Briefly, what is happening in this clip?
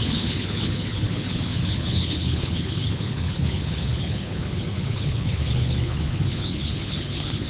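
Swallows chirping and twittering continuously, many calls overlapping, over a steady low rumble of street traffic.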